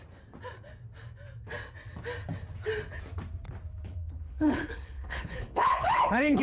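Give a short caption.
Scattered knocks and rustles of people moving about a room with a handheld camera, over a low steady hum.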